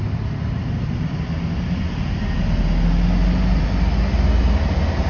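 Pickup truck engine running at close to 3,000 rpm, with road noise, heard from inside the cab. The hum grows louder about halfway through.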